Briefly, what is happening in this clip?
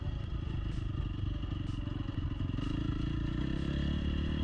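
Dirt bike engine running under throttle.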